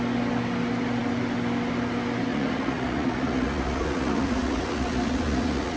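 Passenger lift in motion: a steady machine hum with a low drone and a faint ventilation-fan whir inside the car.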